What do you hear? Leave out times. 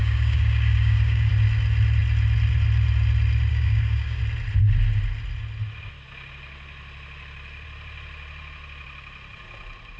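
Linde forklift engine running.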